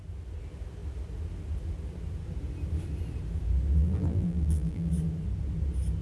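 Low rumble of hands handling a fountain pen, swelling in the second half, with a few faint scratchy ticks near the end as the plastic barrel starts to unscrew from the section on its plastic threads.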